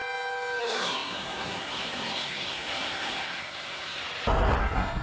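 High-speed electric train sounding its horn, a held chord of several notes that slides down in pitch about half a second in. The rush of the approaching train grows after it. About four seconds in it cuts abruptly to a much louder low rumble of a train passing close.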